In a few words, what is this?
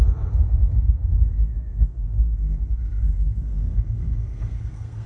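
subwoofer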